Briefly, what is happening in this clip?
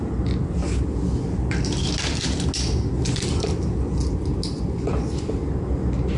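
Small plastic toy chairs clicking and rattling against each other as they are handled and set down.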